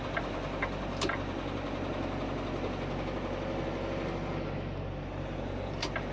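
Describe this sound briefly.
Semi truck's diesel engine running steadily, heard from inside the cab while the rig rolls slowly.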